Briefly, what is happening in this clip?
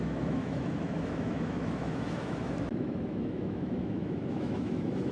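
Steady rush of wind and water with a low engine drone, heard from aboard a sailboat motoring along.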